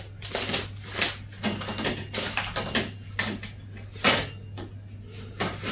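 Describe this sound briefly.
Metal curtain grommets sliding and clicking along a metal curtain rod, with curtain fabric rustling, as the hung curtain's folds are pushed into place.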